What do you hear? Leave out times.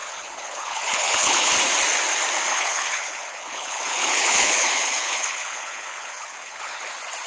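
Small ocean waves breaking and washing up a sandy shore.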